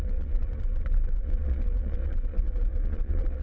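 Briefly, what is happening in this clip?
Wind buffeting the microphone of a bicycle-mounted camera, over the rumble of the bike's tyres on the road and a steady hum.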